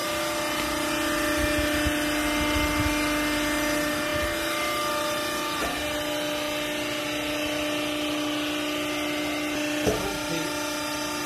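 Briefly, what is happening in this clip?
Hydraulic baler's power unit (electric motor driving the hydraulic pump) running with a steady hum of several held tones, with a couple of light knocks.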